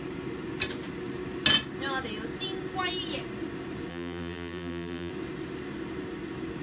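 A frying pan is set down on a gas stove's burner grate with a clank about one and a half seconds in. Near the end the gas igniter ticks several times as the burner is lit. A steady hum runs underneath.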